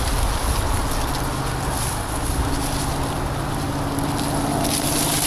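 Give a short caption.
Hands digging into loose garden soil and working a Swiss chard plant free by its root ball: rustling leaves, soil scraping and crumbling, and scattered sharp clicks.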